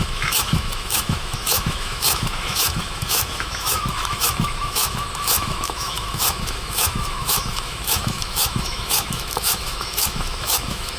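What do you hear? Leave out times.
Chef's knife slicing a lemongrass stalk on a wooden cutting board.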